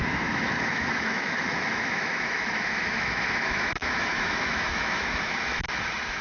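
Ocean surf making a steady rushing wash, with a brief dropout a little past halfway.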